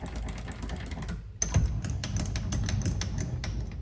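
Rapid, irregular metallic clicking and ticking as the mini lathe's carriage is moved along the bed, with one sharp knock about one and a half seconds in.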